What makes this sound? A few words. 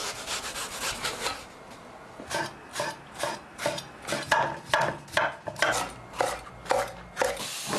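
cooking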